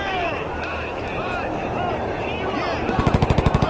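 Rapid burst of automatic gunfire, about twelve shots a second, starting about three seconds in, over a dense layer of many overlapping short gliding, sweeping sounds.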